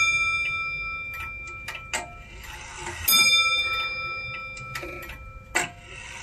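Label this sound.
wall clock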